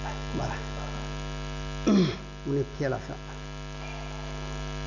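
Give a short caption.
Steady electrical mains hum with a few brief, scattered sounds over it.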